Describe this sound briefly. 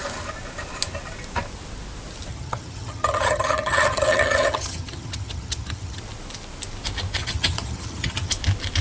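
Small metal parts of a model engine kit handled with steel tweezers and gloved fingers: light clicks and taps of metal on metal.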